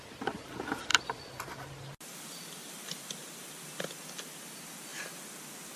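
Rustling and scattered soft clicks of a red deer hind's carcass being handled on dry bracken and pine litter, with a brief cluster of sharper clicks about half a second in.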